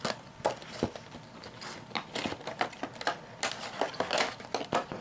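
Clear plastic packaging being handled and pulled open by hand: a scatter of crinkles and sharp clicks, with a louder crackling rustle near the end.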